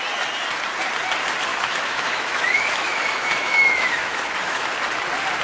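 Concert audience applauding steadily after a jazz piece, with one long high whistle from the crowd about two and a half seconds in.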